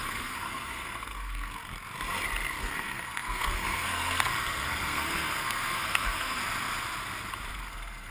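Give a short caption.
Motocross bike engine running under hard throttle, heard muffled and hissy from a helmet camera, swelling and easing as the rider rides the track.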